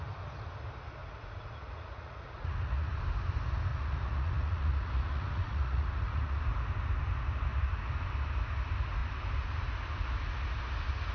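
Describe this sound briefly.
Jet airliner engines heard from the airfield edge.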